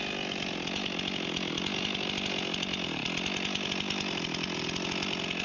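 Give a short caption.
Stihl MS 362 two-stroke chainsaw with a 45 cm bar, revved in repeated bursts with the engine note dipping and rising between them while cutting spruce branches and a trunk.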